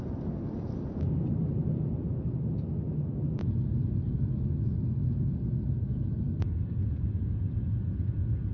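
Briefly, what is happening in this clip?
Jet airliner cabin noise: a loud, steady low rumble of engines and airflow, jumping in level a few times between clips, with a faint steady high whine in some stretches.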